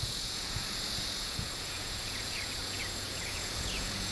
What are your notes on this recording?
In the Waterfowl Sanctuary, Hot weather, Birdsong sound, Small village, Cicadas sound, Sound of the waves